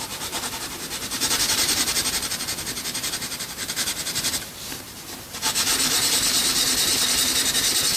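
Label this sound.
colored pencil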